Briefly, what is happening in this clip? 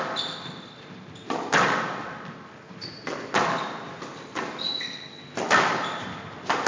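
Squash rally.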